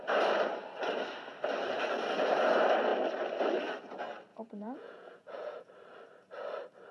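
A loud noisy rush for about four seconds, then a short rising whoop of a voice and quick gasping, wheezing breaths, about two a second, to the end.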